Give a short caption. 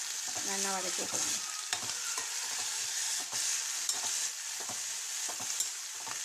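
Chopped onion, carrot, beans and green chilli sizzling in oil in a steel kadai while being stirred, with the spatula clicking and scraping against the pan.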